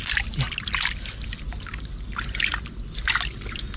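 Shallow rice-field water splashing and sloshing in irregular bursts, several a second at times, as it is stirred by hand. A low rumble runs underneath.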